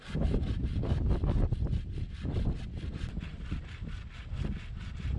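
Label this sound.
hand saw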